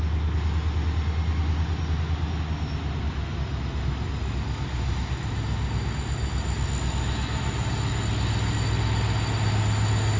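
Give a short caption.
Diesel locomotives of a goods train approaching and passing close by, their engines giving a steady low rumble that grows slowly louder.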